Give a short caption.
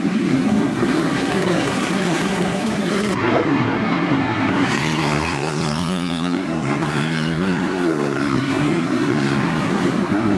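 A pack of motocross bikes racing, many engines revving together.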